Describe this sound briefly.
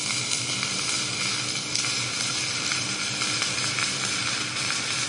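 Stick-welding arc from an E6013 electrode on a bar.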